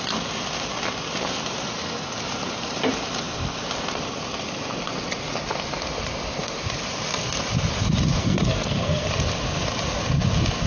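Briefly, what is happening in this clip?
Spiral sausages and marinated poultry breasts sizzling on the grate of a charcoal grill, a steady hiss with frequent pops and crackles of spitting fat.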